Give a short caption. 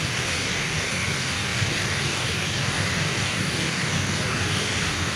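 Steady rushing of river water flowing under a thick layer of white foam, an even, unbroken noise.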